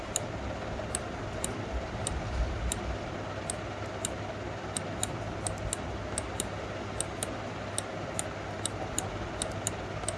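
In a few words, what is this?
computer mouse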